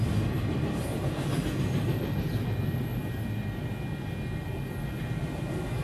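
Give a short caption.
Double-stack container freight train rolling past: a steady low rumble of wheels on rail with a faint steady high whine.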